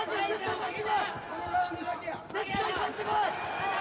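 Several voices shouting in a large hall, overlapping and breaking off, with a sharp thud about two and a half seconds in.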